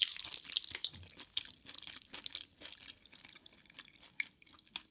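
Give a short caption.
Close-miked eating of spicy black-bean-sauce noodles.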